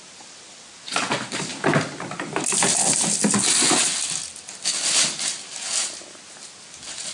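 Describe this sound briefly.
Kittens scuffling under a quilted bedspread.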